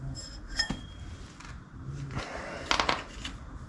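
Light metallic clinks and a short scraping rattle from a mini bike's torque converter driver pulley being handled and turned by hand, a check that it runs true without wobble. One ringing clink comes just under a second in, the rattle around three seconds in.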